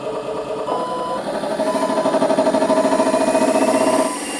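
Simulated Tatra 813 V12 truck engine sound from an ESP32 RC sound controller, played through small loudspeakers. It gets louder under throttle about half a second in, holds with a pulsing beat for a few seconds, then drops back toward idle near the end.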